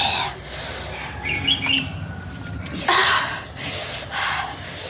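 Hissing breaths through an open mouth, several in a row, from a person cooling a mouth burning from very spicy noodles; a short faint high chirp about one and a half seconds in.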